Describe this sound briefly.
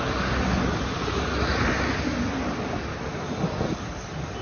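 Road traffic heard from a moving motorcycle: steady wind and road noise.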